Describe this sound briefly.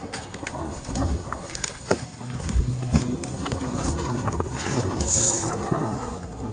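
Wind on the microphone and choppy water washing against a small fishing boat's hull.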